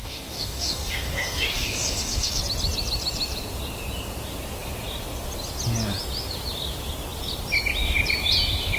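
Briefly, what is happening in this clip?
Wild birdsong: fast trills of short high notes, chirps and whistled phrases coming and going, over a low steady rumble.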